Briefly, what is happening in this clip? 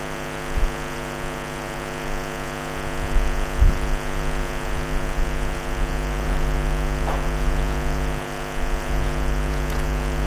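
Steady electrical mains hum, a buzz with many evenly spaced overtones.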